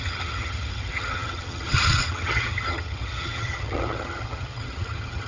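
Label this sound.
snowboard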